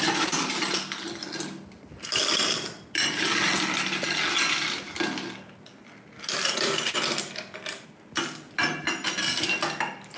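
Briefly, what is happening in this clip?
Ice cubes clinking and clattering as a stainless steel ice scoop digs into a glass bowl of ice and tips them into a glass jar: an irregular run of sharp clinks and scrapes.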